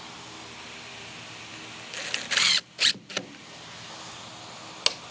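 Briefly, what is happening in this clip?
Cordless drill run in short bursts driving a screw into a wooden porch post.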